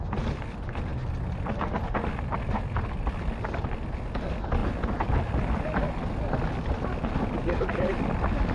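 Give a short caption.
Mountain bike rolling down a loose rocky trail: a steady rumble of tyres on gravel with frequent clatters and knocks as the bike rattles over the stones.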